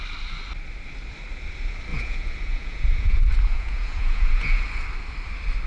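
Wind rumbling on the microphone over the wash of surf on a beach, swelling to its loudest about three seconds in, with a steady thin high whine underneath.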